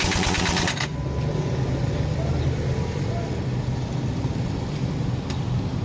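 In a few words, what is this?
impact wrench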